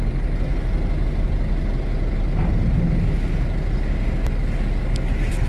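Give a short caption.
Steady low rumble of idling engines.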